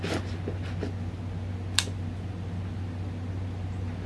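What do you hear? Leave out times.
Handling noise as a folding pocket knife is taken out of a nylon bag's side pocket.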